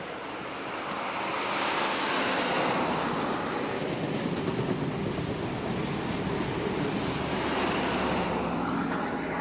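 XPT diesel passenger train passing close by: the power car's engine and the wheels running on the rails, with scattered clicks as the carriages go past. The sound builds about a second in, stays loud while the train passes, and starts to fade at the end.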